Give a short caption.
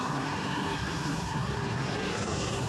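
Road traffic on a highway.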